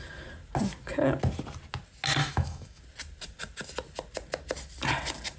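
A sharp click a little after two seconds in, then a run of quick light taps and scuffs as a foam ink blending tool is dabbed onto an ink pad and worked over the edge of a paper strip to ink it.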